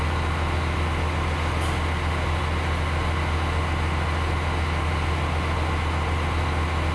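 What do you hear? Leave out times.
Diesel engine of an RA2 railcar running with a steady low hum, heard from inside the passenger cabin as the train moves slowly along a station platform.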